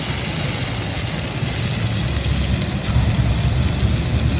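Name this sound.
sizzling vegetables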